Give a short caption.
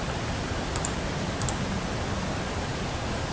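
A few faint computer mouse clicks over a low steady hiss.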